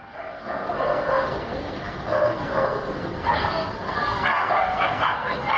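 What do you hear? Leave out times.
Dogs barking in many short, sharp barks scattered throughout, over the chatter of a crowd.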